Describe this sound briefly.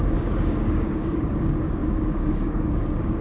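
Car driving on city streets: steady low road and tyre rumble with engine noise.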